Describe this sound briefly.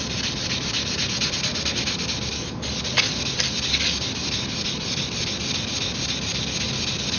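Sandpaper rubbed back and forth over the flat of a Victorinox chef's knife's steel blade in quick short strokes, a steady scratchy hiss, polishing out scratches left by improper whetstone sharpening.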